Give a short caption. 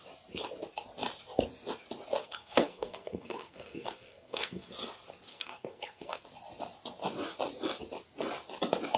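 Close-miked chewing and crunching of food, a steady run of irregular crisp crunches.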